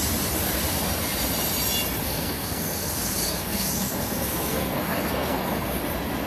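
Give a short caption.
Freight train cars, tank cars and covered hoppers, rolling past on a curve: a steady, loud rumble and clatter of steel wheels on rail, with high-pitched wheel flange squeal that comes and goes.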